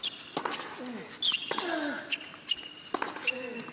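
Tennis rally on a hard court: a series of sharp racket strikes on the ball and ball bounces, roughly a second apart, with players' short grunts falling in pitch after several of the shots.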